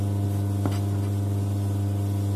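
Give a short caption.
Electric sewing machine running with a steady motor hum while stitching elastic into a skirt waistband.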